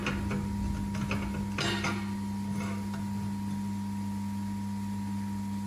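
Light knocks and scrapes of a galvanized steel plate being wiped and handled on a steel worktable, the loudest pair of knocks about two seconds in. A steady machine hum runs underneath.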